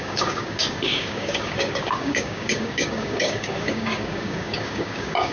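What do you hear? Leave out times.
Eating by hand from stainless steel tableware: scattered light clicks and clinks of plates, bowls and aluminium mugs, with wet sounds of rice being mixed by the fingers.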